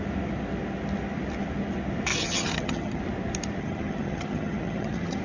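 A small plastic cable tie being pulled tight: one short zipping rasp about halfway through, then a few faint clicks of handling, over a steady low hum.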